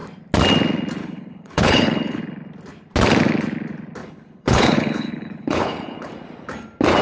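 A World War I-style Colt 1911 .45 ACP pistol fired six times at an unhurried pace, roughly one shot every one to one and a half seconds, each shot echoing for about a second. Some shots are followed by a short metallic ring from steel plate targets being hit.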